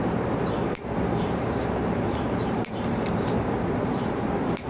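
Homemade smoke ball burning with a steady hiss, broken by three sharp pops about two seconds apart.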